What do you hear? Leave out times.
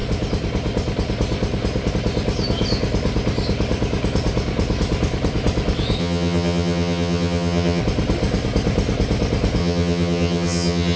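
An engine running steadily at a constant speed, with a few sharp metal clinks over it.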